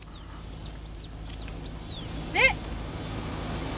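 A dog squealing and whining: a quick run of short, very high-pitched squeaks in the first two seconds, then one louder rising-and-falling yelp about two and a half seconds in. It is the eager whining of a dog worked up for its ball.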